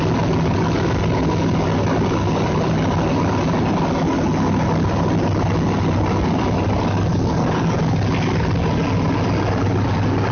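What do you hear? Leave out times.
Single-engine light aircraft's engine and propeller droning steadily in flight, heard loud from inside the cockpit.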